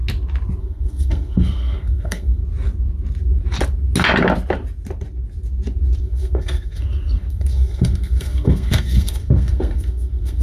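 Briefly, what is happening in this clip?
Plastic and metal parts clicking and knocking as the brushed motor and its worn carbon-brush holder are worked out of a cordless impact wrench's plastic housing, with a few sharper knocks.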